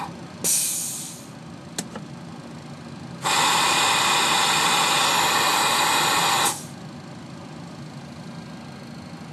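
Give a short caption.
Boeing 737 crew oxygen mask being flow-tested: each press of the stowage box's TEST/RESET lever sends oxygen hissing through the mask.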